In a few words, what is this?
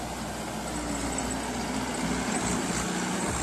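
tractor engine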